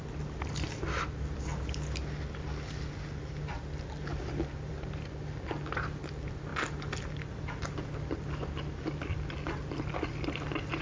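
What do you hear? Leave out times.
Close-up biting and chewing of crispy fried chicken (KFC Szechuan-style), with scattered sharp crunches of the battered skin.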